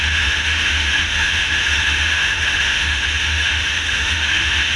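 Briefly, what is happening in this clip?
Steady wind rush over the microphone of a motorcycle cruising at highway speed, with engine and road noise underneath.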